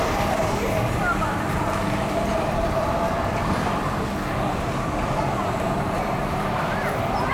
Gyumri, Arménie - Attraction park
Children, playing in an attraction park. Bumper cars and roller coaster. Armenian people is so kind that in the bumper cars area, they don't cause accidents ! This park so ramshackle, welcoming very poor people, that I was near to cry.